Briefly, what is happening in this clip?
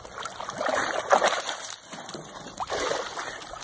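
Lake water splashing and dripping around a Pembroke Welsh Corgi as it swims, climbs out onto a wooden dock shedding water, and plunges back in, with wind rumbling on the microphone.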